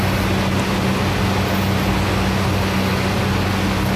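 Steady low electrical-sounding hum with a constant hiss underneath; nothing else happens.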